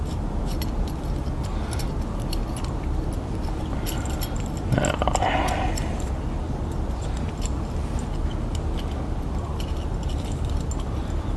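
Light metallic clicks and clinks of small parts as the contactor and resistor pack of a Singer 15-91 sewing machine foot pedal are handled and fitted together by hand, over a steady low hum.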